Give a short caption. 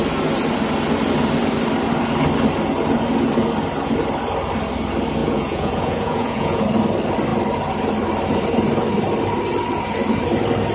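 Light rustling and knocking as a paper template and foam board are handled.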